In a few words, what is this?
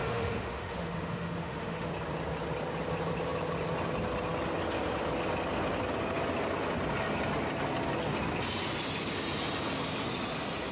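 tipper truck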